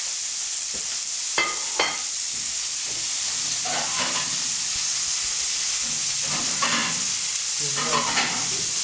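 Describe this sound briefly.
A piece of beef rump searing in a very hot frying pan on a gas flame, with a steady sizzle.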